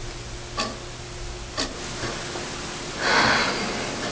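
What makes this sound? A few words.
clock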